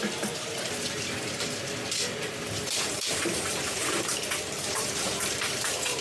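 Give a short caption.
Honeycomb charcoal briquettes catching light, giving off scattered faint irregular crackles and pops, over a faint steady hum.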